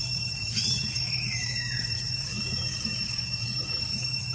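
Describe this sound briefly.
Steady drone of insects: two continuous high-pitched buzzing tones held at fixed pitches, over a low hum.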